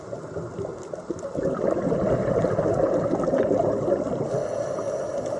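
Underwater bubbling rush, the sound of a scuba diver's exhaled bubbles gurgling past the camera microphone, swelling about one and a half seconds in and easing off near the end.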